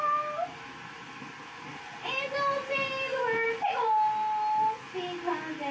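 High-pitched wordless vocal notes, held and sliding in pitch, in two phrases with a quieter pause of about a second and a half between them.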